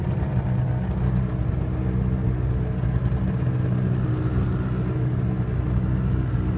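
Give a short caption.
Snowmobile running at trail speed with a dense rushing noise.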